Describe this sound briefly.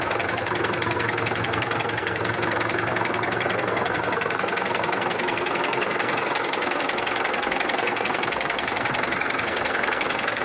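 1977 SAME Saturno 80 4WD tractor's air-cooled four-cylinder diesel engine idling steadily, heard close up.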